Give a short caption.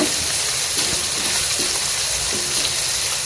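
Sliced onions frying in hot oil in a non-stick wok with a steady sizzle.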